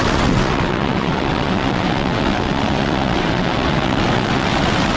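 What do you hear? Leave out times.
Steady roar of a large waterfall.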